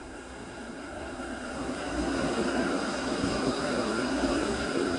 Sound effects > Vehicles
tram rain 13
A recording of a tram passing by on Insinöörinkatu 30 in the Hervanta area of Tampere. It was collected on November 7th in the afternoon using iPhone 11. There was light rain and the ground was slightly wet. The sound includes the whine of the electric motors and the rolling of wheels on the wet tracks.
motor, rain, tram